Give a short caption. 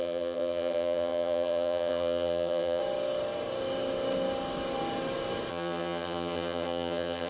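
Makino A51 horizontal machining center running under power: a steady machine hum made up of several constant tones.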